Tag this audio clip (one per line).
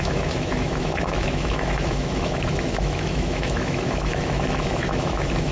boiling
pot
kitchen
cooking
water